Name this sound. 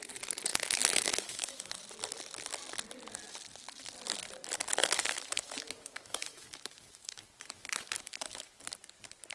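plastic wrap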